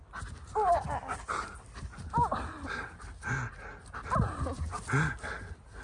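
Alaskan malamute vocalizing in play: several short yips and whines that rise and fall in pitch.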